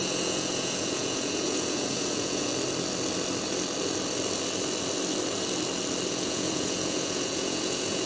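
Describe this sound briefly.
xTool MetalFab 1200-watt laser welder running one continuous weld bead on a steel car panel.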